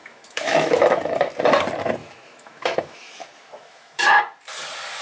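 Button mushrooms being gathered by hand and tumbled into a plastic colander, rustling and knocking against the plastic in a couple of bursts. Near the end a steady hiss starts.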